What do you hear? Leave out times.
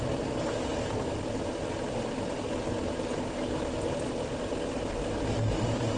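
Light clicks.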